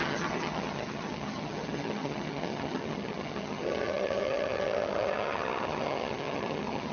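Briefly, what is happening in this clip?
Baldwin-built AC16 class 2-8-2 steam locomotive running past with a rapid, even beat that grows louder as it nears and passes close.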